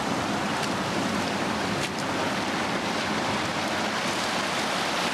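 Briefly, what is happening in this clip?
Ocean surf washing over shoreline rocks: a steady, loud rush of churning water.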